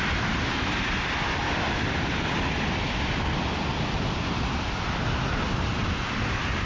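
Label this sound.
wind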